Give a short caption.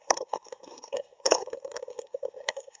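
Small hacksaw cutting into the plastic case of a Citroën XM ABS relay along its seam: irregular short scraping strokes and clicks.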